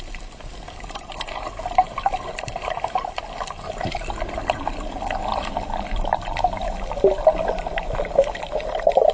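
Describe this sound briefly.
Underwater sound of a spear shot at a rabbitfish.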